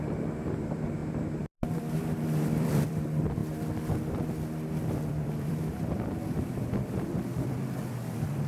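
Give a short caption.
Outboard motor of a river longboat running at speed, a steady low hum over water rushing past the hull.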